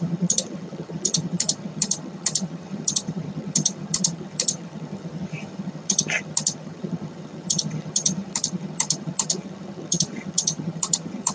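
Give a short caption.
Computer mouse buttons clicking in quick clusters of two to four, again and again, as line endpoints are picked and the tool is repeated with right-clicks, over a faint steady low hum.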